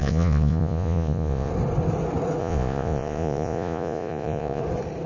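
Longboard wheels rolling over pavement: a steady low rumble with a faint hum.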